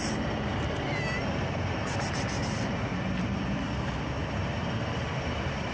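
A kitten gives one short, high meow about a second in, over a steady background rush, with a brief rustle a little later.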